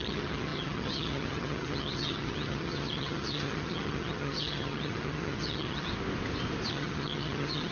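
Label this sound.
chirping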